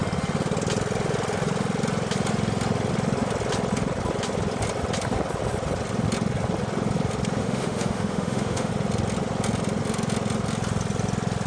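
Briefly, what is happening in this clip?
McCulloch M125-97 lawn tractor's Briggs & Stratton engine running steadily while the tractor drives along, with scattered crackles from the tyres rolling over ice and snow.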